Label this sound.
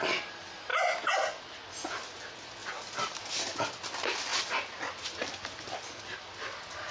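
dog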